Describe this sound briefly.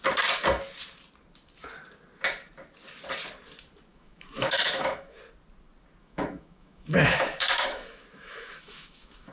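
Hand tools clicking and clinking on metal as the bolts of a Zündapp moped's bottom bracket and brake pedal are tightened. The sharp clicks come irregularly, in short clusters with brief pauses.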